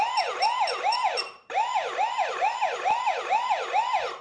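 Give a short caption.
Panic-alarm siren of a eufy home alarm kit, set off by holding the keypad's emergency button.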